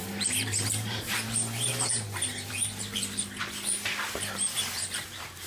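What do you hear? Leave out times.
A puppy tugging and worrying at a bedsheet: fabric rustling and scratching with many short scrapes.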